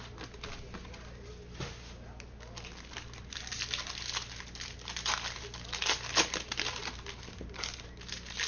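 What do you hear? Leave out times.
Plastic cello wrappers of Panini Prizm trading-card packs crinkling as the packs are handled, and a pack being torn open.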